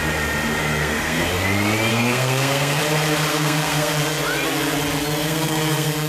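Large quadcopter's four Emax MT3515 brushless motors driving 15-inch carbon propellers, spinning up for takeoff. The hum and a high whine rise in pitch over about a second and a half as it lifts off, then hold steady as it climbs.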